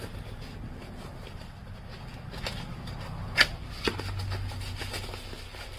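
A small cardboard box being opened by hand and a bubble-wrapped glass item slid out: cardboard and plastic wrap rustling and crinkling, with a sharp click about three and a half seconds in.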